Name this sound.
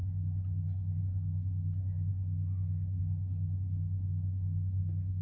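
motor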